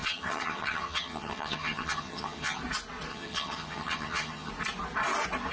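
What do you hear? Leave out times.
Close-miked eating of braised pork ribs and wide noodles: wet chewing and lip smacks as many short, irregular clicks.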